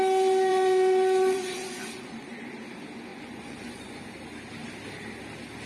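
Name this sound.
train horn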